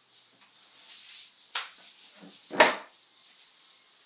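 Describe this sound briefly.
Four sharp knocks and clunks of a metal door latch being handled against the edge of a wooden door.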